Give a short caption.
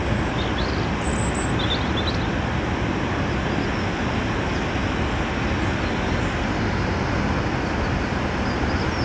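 A looped outdoor ambience track: a steady rushing noise with a few short, high bird chirps.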